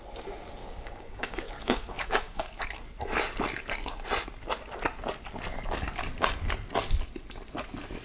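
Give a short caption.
Close-miked eating: a man chewing and biting octopus and spicy instant noodles, with steady wet mouth clicks and smacks.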